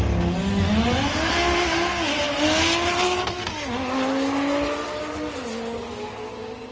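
Audi TT race car's engine held at steady revs for about a second, then launching hard down a drag strip. Its pitch climbs and drops back at three upshifts, and the sound fades as the car pulls away.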